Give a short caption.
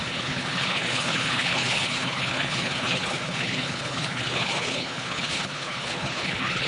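Claas Jaguar 970 forage harvester's MAN V8 engine running steadily under load while chopping maize, its drone overlaid by the rushing of the chopper and crop blower.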